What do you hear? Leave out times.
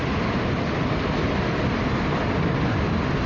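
Ocean surf breaking, a steady rushing noise, mixed with wind on the microphone.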